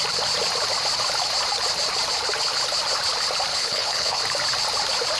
Unnamed Road, Piedralaves, Ávila, España - El fluir del Río Escorial o Garganta de Valdetejo
En un fin de semana de retiro en una finca cercana... fuimos a dar un paseito hasta un afluente del Río Tiétar; el Río Escorial o también llamado Garganta de Valdetejo. No había nadie y pude sentarme en unas rocas en medio del río a grabar. No es muy hondo y se podía escuchar el fluir del agua cristalina... Chicharras... Naturaleza... Agua... y yo :)
Castilla y León, España, 10 July